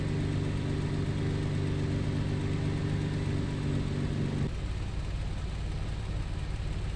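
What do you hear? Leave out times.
Toyota FJ Cruiser's 4.0-litre V6 just started and running at a steady idle.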